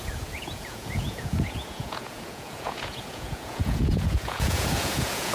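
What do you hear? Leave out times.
Outdoor ambience: uneven low rumbling gusts on the phone's microphone.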